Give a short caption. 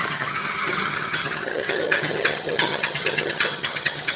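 Soybean grinding machine running steadily as soaked soybeans are fed into its hopper, its motor drone laced with many sharp clicks and knocks from the grinding.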